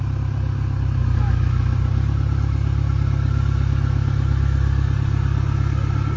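Off-road 4x4 truck's engine running with a steady low drone, its pitch stepping up slightly about one and two seconds in.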